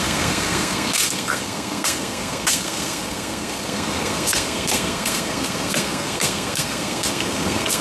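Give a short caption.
Rushing stream water, a steady noise.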